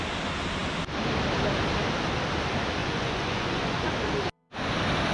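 Wei Sawdong Falls: a steady, dense rush of falling water. It is broken by a short dip about a second in and a brief dropout near the end, where the footage is cut.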